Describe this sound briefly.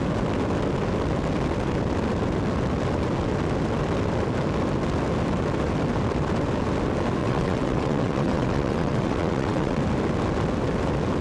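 Cessna 152's four-cylinder Lycoming O-235 engine and propeller running steadily in flight, heard from a camera mounted outside the airframe, with wind rushing over the microphone. The sound stays the same throughout, with no change in engine speed.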